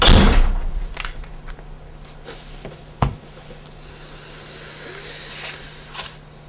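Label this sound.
door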